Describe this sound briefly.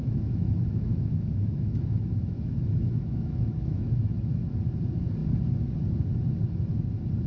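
Steady low rumble of jet engines and rushing air heard inside an airliner's cabin as it climbs after takeoff.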